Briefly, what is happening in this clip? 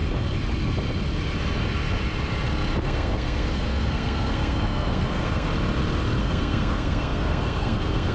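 Kawasaki KLX230 single-cylinder four-stroke engine running under way, its pitch climbing again and again as it accelerates through the gears. Steady road and wind noise sits under it.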